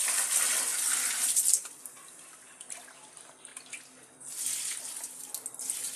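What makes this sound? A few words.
water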